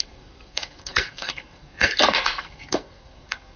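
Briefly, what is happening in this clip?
Utility-knife blade shaving and scraping a bar of dry soap: a run of short, crisp crunching strokes at an irregular pace, with brief pauses between bursts.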